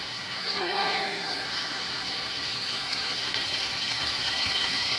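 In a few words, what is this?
train horn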